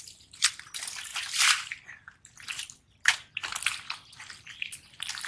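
Hands groping through wet mud and shallow muddy water, making irregular squelches and small splashes.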